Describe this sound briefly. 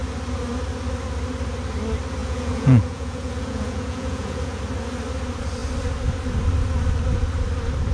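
Steady buzzing of a large honeybee swarm of around 30,000 bees, with four brief knocks along the way.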